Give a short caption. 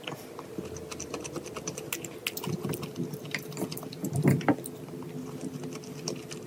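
Close, faint sounds of a person chewing a chewy mouthful of beef and rice, with scattered sharp clicks.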